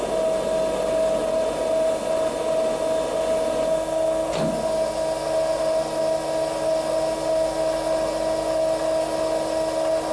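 Hydraulic power unit running: a steady electric motor and pump hum with a high whine, and a short click about four and a half seconds in.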